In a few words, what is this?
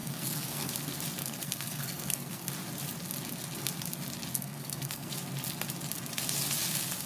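frying meat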